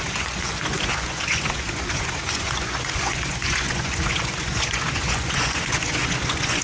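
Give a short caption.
Footsteps rustling through wet fallen leaves on a forest path, with rain falling on the leaves all around: a steady patter of small ticks and drips.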